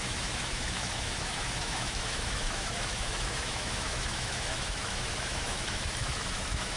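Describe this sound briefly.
Water-curtain fountain: streams of water running down a row of vertical wires and splashing steadily into a shallow pool, a constant rain-like patter with a few louder drips.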